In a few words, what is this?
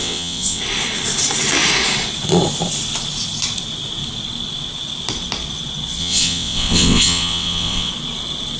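plastic bag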